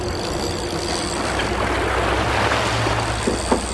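Boat engine running with a steady low hum under wind and water noise, with one sharp knock near the end.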